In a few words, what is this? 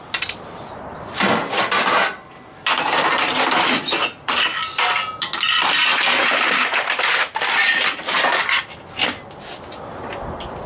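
aluminum scrap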